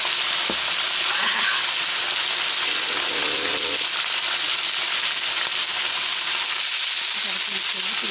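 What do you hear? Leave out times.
Vegetables and noodles sizzling in a hot metal wok while a metal ladle stirs and tosses them, with occasional scrapes and taps of the ladle against the pan.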